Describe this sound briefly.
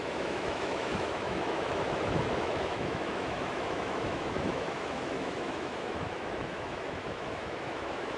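Sea surf breaking and washing over the rocks of a small rocky cove.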